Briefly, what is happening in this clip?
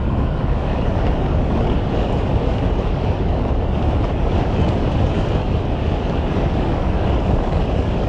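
Steady wind noise on the microphone over a whale-watching boat running on open sea, its engine and the water along the hull blending into one even rush.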